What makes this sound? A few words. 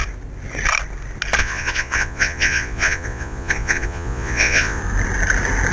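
road traffic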